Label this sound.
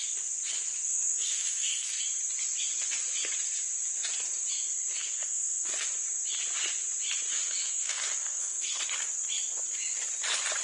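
insects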